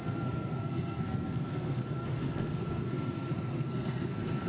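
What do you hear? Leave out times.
Steady rumbling roar of a Boeing 777-200's jet engines and rushing airflow heard inside the passenger cabin in flight.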